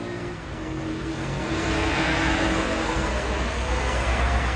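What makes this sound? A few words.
vehicle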